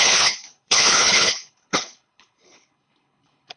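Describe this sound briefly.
WE Glock 18C gas blowback airsoft pistol firing on full auto.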